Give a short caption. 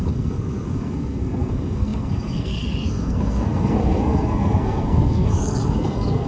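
Wind rumbling on the microphone, with a few faint, short bird calls now and then.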